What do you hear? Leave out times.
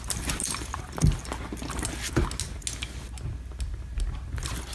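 A Vizsla play-biting and mouthing a person's hand, its metal collar tag jingling in several short spells, among scattered soft clicks and snaps of its jaws.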